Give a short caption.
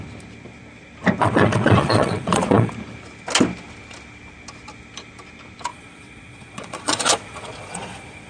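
Metal engine parts clinking and knocking under hand work as the top end of a 3.6 L LLT V6 is dismantled and a cylinder head comes off. Scattered sharp clicks.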